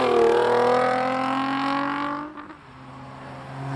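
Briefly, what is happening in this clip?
Cars accelerating hard past one after another, about five in turn, each engine revving up in pitch through a gear or two, swelling loud as it passes and fading away.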